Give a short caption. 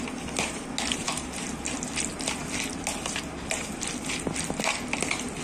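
Metal spoon stirring a wet, mayonnaise-dressed chopped-vegetable mix in a plastic bowl.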